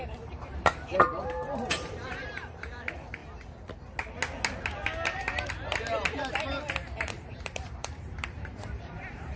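A softball bat strikes the ball with a sharp crack about a second in, followed by players shouting and calling out across the field.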